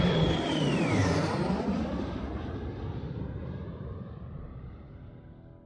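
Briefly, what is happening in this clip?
Aircraft making a low flyby.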